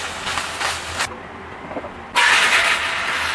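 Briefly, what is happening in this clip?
Corned beef with onions and garlic sizzling as it is stirred in a frying pan.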